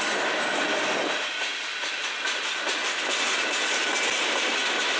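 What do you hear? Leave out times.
Freight cars of a manifest train rolling past close by, the steel wheels clicking rhythmically over rail joints above a steady rumble.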